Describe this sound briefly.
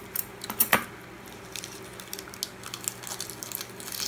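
Eating a lettuce wrap.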